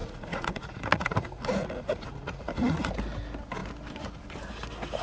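Hand-fed cable being pushed behind plastic dashboard trim: irregular light clicks, taps and scrapes of wire and plastic.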